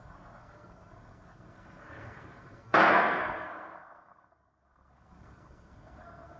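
A Chinese wedding firecracker going off: a single very loud bang about two and a half seconds in, ringing out and fading over about a second and a half.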